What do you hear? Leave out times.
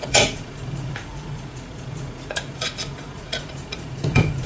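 Soviet navy ship's radio-room clock ticking fast and evenly from its platform escapement. A few sharp clicks from handling the hands at the centre arbor stand out.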